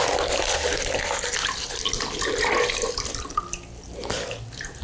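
Hands working crumpled newspaper in a plastic bucket of water and lifting the soaked wad out, with small splashes and drips that grow fainter toward the end.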